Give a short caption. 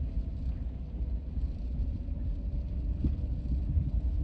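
Off-road vehicle driving on a dirt trail: a steady low rumble of engine and tyres.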